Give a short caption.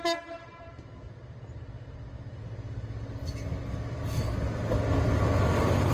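Two Class 67 diesel locomotives, one at each end of a rake of coaches, pass at speed.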